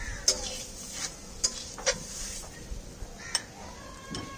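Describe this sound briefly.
Metal spoon or spatula clinking and scraping against a metal cooking pot as the cooked greens are handled, a string of irregular sharp clinks.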